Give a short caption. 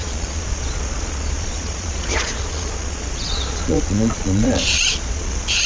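Cicadas shrilling steadily.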